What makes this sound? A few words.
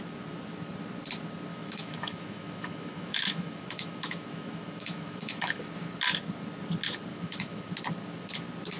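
computer mouse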